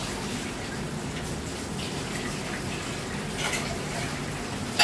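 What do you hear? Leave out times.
Lòng tong fish braising sauce simmering and bubbling steadily in a wok as it reduces.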